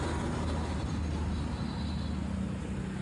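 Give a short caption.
A motor vehicle passing close by on the road.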